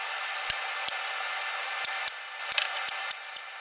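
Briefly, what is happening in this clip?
Sharp snaps of a hand staple gun fastening screen mesh to a wooden frame, several of them at uneven intervals, over a steady background hiss.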